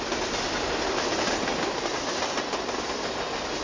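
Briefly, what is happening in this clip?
Freight train of hopper cars rolling past at speed: a steady rumble of steel wheels on rail, with the clickety-clack of wheel sets over rail joints, swelling and easing slightly as the cars go by.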